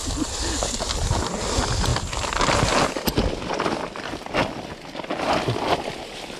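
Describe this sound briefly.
Woven plastic sack rustling as it is shaken open and handled among leafy undergrowth, in irregular bursts.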